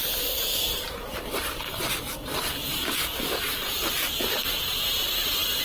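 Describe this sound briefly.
Air hissing out through the open valve of a self-inflating sleeping mat in several spurts as it is rolled up and pressed down to deflate it, with rustling of the mat's fabric.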